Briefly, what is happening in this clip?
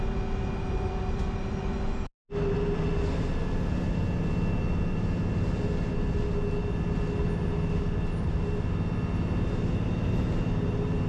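Steady engine and road noise inside a moving bus.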